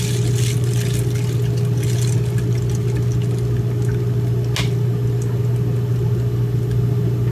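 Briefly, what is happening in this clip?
Plastic bag crinkling and squishing in several bursts as a bag of lip gloss base is handled and squeezed, over a steady low hum.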